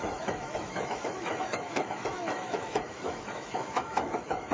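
Lift conveyor of a river-rapids raft ride carrying the raft uphill: a steady mechanical running noise with scattered sharp clacks.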